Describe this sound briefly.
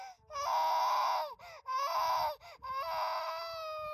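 Toddler crying hard.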